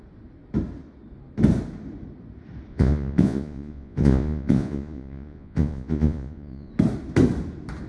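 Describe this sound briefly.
Aerial fireworks shells bursting.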